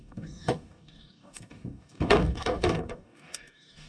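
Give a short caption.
Knocks and clatter of gear handled in a metal fishing boat: scattered small clicks.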